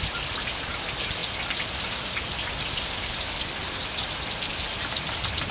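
Steady rain falling, a constant hiss with many scattered sharp drop ticks.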